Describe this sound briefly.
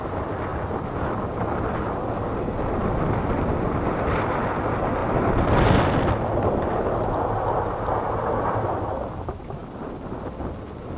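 2004 Cadillac CTS doing donuts on snow, heard through a camera mounted on the car's body.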